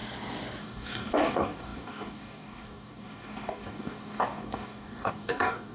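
A single loud knock about a second in, then a spatula stirring and tossing broccoli in a frying pan, with scattered scrapes and taps against the pan in the last few seconds.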